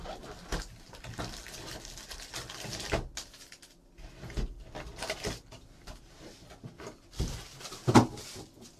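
Unboxing of a Topps Tribute baseball hobby box: crinkling plastic wrap, the cardboard box being opened, and foil card packs pulled out and set down on a table, heard as irregular rustles, crackles and knocks. A sharper knock about seven and a half seconds in.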